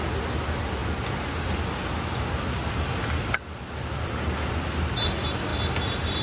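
Steady city traffic noise with a constant low hum. It drops off sharply for a moment about halfway through, and a few faint, short, high peeping notes come near the end.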